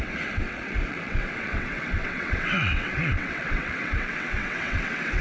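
Ocean surf washing in over the sand as a steady hiss, with wind buffeting the microphone in irregular low thumps.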